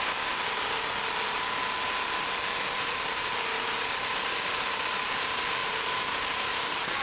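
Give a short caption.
AEG SB 500 RE impact drill running at full speed, boring a hole into a wooden board with a spade bit, its motor whine holding steady.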